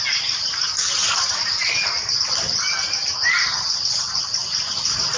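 Steady high-pitched insect chorus with a fast pulsing trill, with a few short bird chirps over it.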